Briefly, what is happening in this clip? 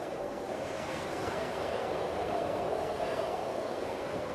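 Ocean surf breaking and washing up the sandy shore in a steady rush, with strong wind buffeting the microphone.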